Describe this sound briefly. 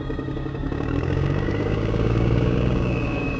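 A truck engine running.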